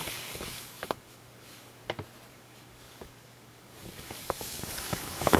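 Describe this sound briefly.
Handling noise from a handheld camera: rustling and scattered knocks as it is moved about.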